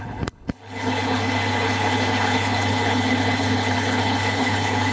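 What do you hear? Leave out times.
Milling machine running steadily as a 1/8-inch end mill cuts a full quarter-inch-deep slot through a cast-iron drill-head casting, a constant machine hum.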